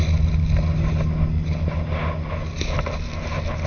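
Footsteps through dry leaf litter and brush, with irregular brief scrapes and rustles, over a steady low hum.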